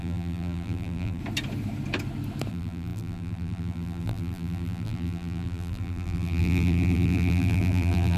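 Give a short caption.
Pickup truck engine idling.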